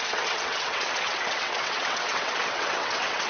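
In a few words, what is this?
applause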